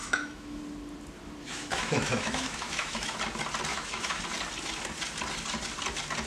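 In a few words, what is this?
spoon stirring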